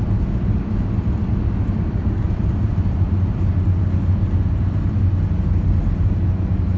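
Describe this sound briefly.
Steady low rumble of a moving road vehicle heard from inside the cabin: engine and tyre noise at a constant highway speed.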